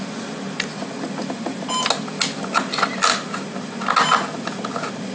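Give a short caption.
Scattered light clicks and knocks of hands handling small hardware.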